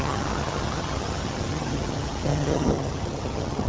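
A short, low rumble of distant thunder about two and a half seconds in, over a steady outdoor hiss.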